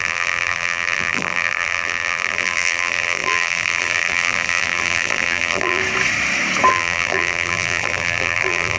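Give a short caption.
Sliced onions and tomatoes sizzling in hot oil in a pot.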